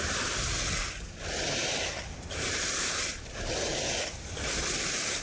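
Skis carving linked turns on firm, icy groomed snow: a scraping hiss that swells and fades about once a second with each turn, over a steady low wind rumble on the microphone.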